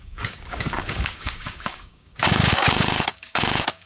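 Airsoft electric gun firing on full auto: two rapid bursts about halfway through, the first under a second long and the second shorter, after a few lighter scattered clicks.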